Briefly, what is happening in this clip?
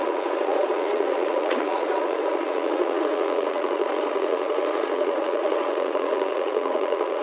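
Diesel engine of a JCB backhoe loader running steadily under load as it digs with its rear arm.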